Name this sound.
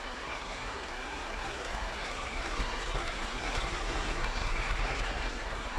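ambient noise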